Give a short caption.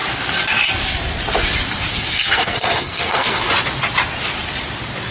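Metal trowel scooping, scraping and spreading wet cement mortar, with irregular scrapes and clinks.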